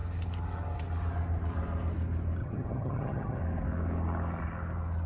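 A steady, low mechanical hum that does not change, with a few faint light clicks.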